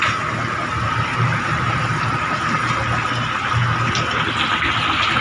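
Fish curry gravy simmering in a pan: a steady bubbling hiss, with a few faint clicks.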